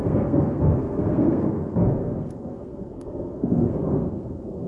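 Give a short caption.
Loud thunder following a lightning flash.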